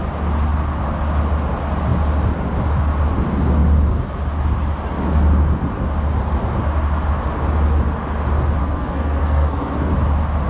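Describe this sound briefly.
Steady road traffic noise: a continuous low rumble of passing cars with no single vehicle standing out.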